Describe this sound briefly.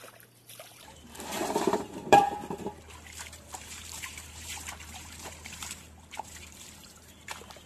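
Bare hands scooping and squelching wet mud and water while digging a hole in a pond's muddy edge: irregular small splashes, slops and trickles.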